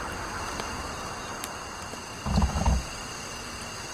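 Wood campfire crackling with occasional sharp pops, over a steady high chirring of insects. A brief low-pitched sound, the loudest thing, comes about two and a half seconds in.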